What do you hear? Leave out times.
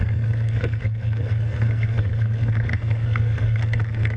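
Rotax 582 two-stroke engine and propeller of a Kitfox ultralight running steadily in flight, a constant low drone with wind rushing over the microphone.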